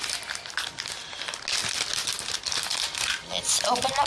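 Clear plastic zip bags of beads crinkling and rustling as they are handled, in irregular crackles with one sharp crackle about one and a half seconds in.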